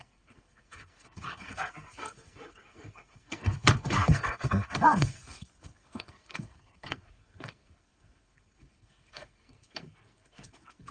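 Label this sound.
dog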